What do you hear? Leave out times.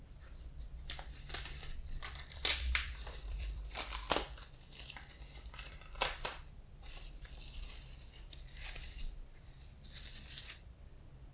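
A warming eye mask packet torn open by hand.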